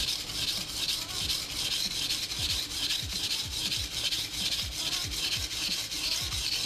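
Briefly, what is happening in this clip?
Japanese petty knife blade being ground on a whetstone in quick, even back-and-forth strokes under firm finger pressure: a steady rasping scrape that removes a lot of steel to grind a chip out of the edge.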